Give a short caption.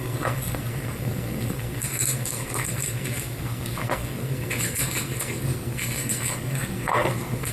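Toy poodle eating kibble from a plastic bowl: faint, scattered clicks and crunches, with a low steady hum underneath.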